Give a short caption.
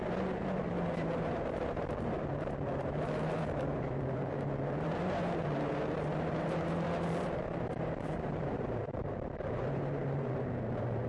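Race car's engine heard from onboard, running hard at racing speed; its note climbs and drops several times as the driver accelerates and lifts for the corners.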